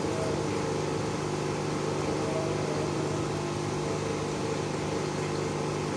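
Aquarium pump running with a steady hum over an even hiss.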